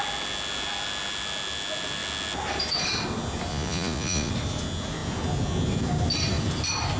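A steady hiss with faint high whining tones, then a low scraping rumble and several sharp metallic clinks from loading work inside a steel shipping container.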